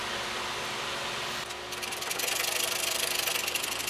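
Shop press pump running with a fast, fine mechanical ticking from about one and a half seconds in, as the press pushes a bearing out of a manual transmission's center support housing, then a few sharp metal clinks near the end.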